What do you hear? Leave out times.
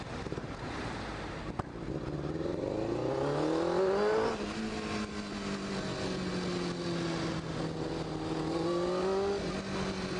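Honda CBR600F4 sport bike's inline-four engine while riding.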